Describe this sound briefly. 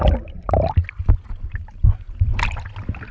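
Swimming splashes, with water sloshing and gurgling close against a camera held at the waterline, in irregular bursts over a low steady rumble.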